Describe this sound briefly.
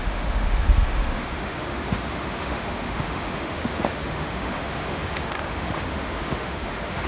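A hiker's footsteps on a soft dirt forest trail: scattered light steps over a steady background hiss.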